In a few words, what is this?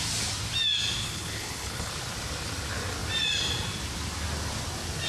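call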